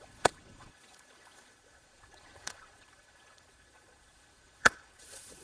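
A lump of wet clay slapped by hand: three sharp slaps a couple of seconds apart, the last the loudest. Near the end, dry grass rustles as it is handled.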